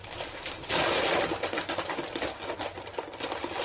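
Foil helium balloon crinkling as it is squeezed and sucked empty through its neck, with a loud breathy rush of gas being inhaled about a second in.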